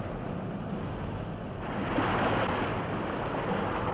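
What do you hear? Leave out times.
Battle soundtrack of tanks on the move: a dense, steady rumble of engines and tracks, with two louder blasts late on.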